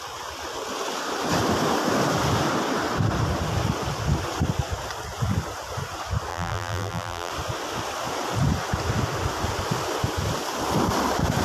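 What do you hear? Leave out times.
Small sea waves washing over shoreline rocks, swelling and easing with each wave, with wind buffeting the microphone.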